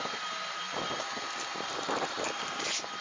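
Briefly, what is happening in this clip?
Handling noise from unpacking loudspeakers: cardboard, foam and plastic wrapping scraping and rustling.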